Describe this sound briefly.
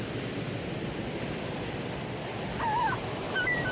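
Outdoor ambience.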